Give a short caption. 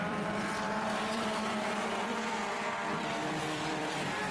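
Several four-cylinder sport compact race car engines running together at once, their pitches rising and falling as the cars go around the dirt oval.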